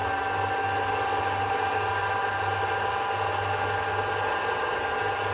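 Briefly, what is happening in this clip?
Sherline micro lathe running and turning a large-diameter mild steel workpiece with a carbide insert tool.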